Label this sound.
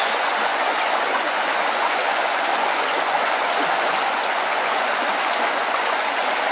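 stream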